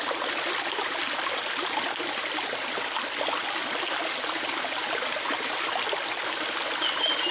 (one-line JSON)
{"title": "Hualong Ln., Yuchi Township - Upstream streams", "date": "2016-06-08 07:40:00", "description": "Upstream, streams sound, Birds called\nZoom H2n MS+XY +Spatial audio", "latitude": "23.93", "longitude": "120.88", "altitude": "702", "timezone": "Asia/Taipei"}